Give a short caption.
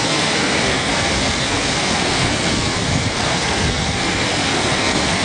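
Flash-flood waterfall in a desert canyon, floodwater pouring over a rock ledge into a pool: a loud, steady rush of water, flowing powerfully.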